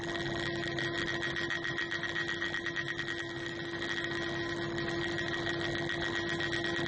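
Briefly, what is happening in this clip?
Pulsed laser ablation of a gold target under water: a steady buzz with a fine, rapid crackle as the laser pulses strike the metal and throw off gold nanoparticles.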